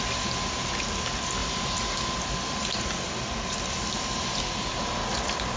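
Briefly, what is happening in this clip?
Sprite poured in a thin stream onto pork hock pieces in a nonstick pan, splashing and trickling over the meat. A faint steady high tone runs underneath.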